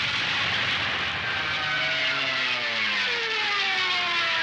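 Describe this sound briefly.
Junkers Ju 87 Stuka dive bombers screaming in a dive, with several overlapping tones sliding down in pitch one after another.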